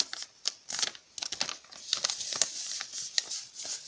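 A folded sheet of paper being handled and creased by hand: faint, irregular rustling and crackling.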